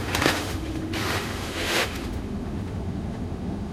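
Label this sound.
footsteps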